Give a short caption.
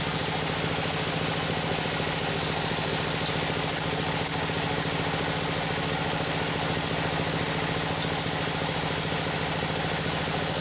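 Band sawmill running steadily as its blade rips lengthwise through a teak log: a constant machine hum under a steady hiss of sawing.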